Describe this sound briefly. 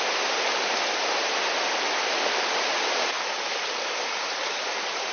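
Steady rushing water.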